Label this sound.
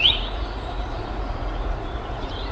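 songbird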